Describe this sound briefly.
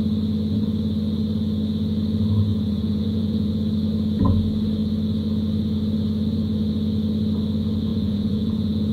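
Steady electrical hum with a faint high hiss, from the powered repair bench.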